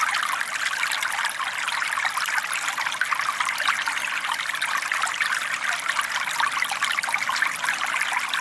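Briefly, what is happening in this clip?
Gentle stream running, a steady even rush of flowing water that does not change.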